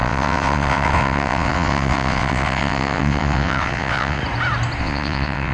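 A crow calling three times in quick succession about three and a half seconds in, over the fading hiss of a car passing on the road.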